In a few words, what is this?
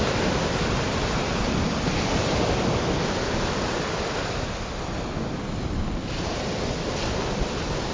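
ocean waves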